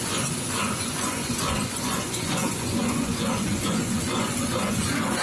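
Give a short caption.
High-speed disposable cutlery packaging machine running, wrapping plastic forks one by one in film.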